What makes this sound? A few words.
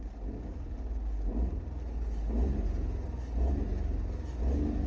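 car engine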